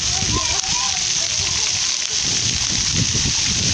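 Steady hiss and spatter of water jetting up from a homemade pipe fountain and falling back onto wet pavement.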